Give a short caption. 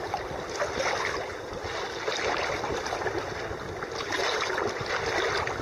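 Choppy sea water rushing and splashing against a sea kayak's hull as it is paddled, with irregular surges of spray and slaps, and some wind on the microphone.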